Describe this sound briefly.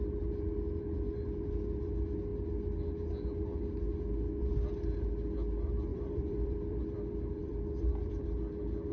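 Cabin noise of a Boeing 737 taxiing: a steady drone from the jet engines at taxi power, with a constant hum and a low rumble as the airliner rolls along the taxiway.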